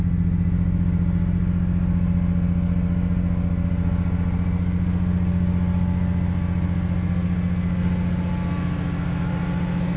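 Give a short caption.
1995 Nissan Skyline GT-R R33 V-Spec's RB26DETT twin-turbo straight-six idling steadily through its aftermarket exhaust, with no revving.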